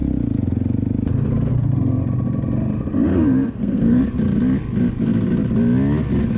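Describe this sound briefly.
Dirt bike engines revving up and easing off as the bikes ride a forest trail, the pitch rising and falling with the throttle. The sound changes abruptly several times as one riding clip cuts to the next.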